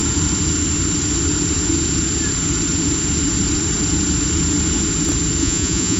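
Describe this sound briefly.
Steady low rumble of background noise on a nest-box webcam's microphone.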